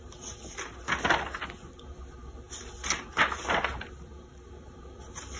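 Pages of an old paper magazine being turned and smoothed flat by hand: a few soft paper rustles, about a second in, around three seconds in, and fainter near the end.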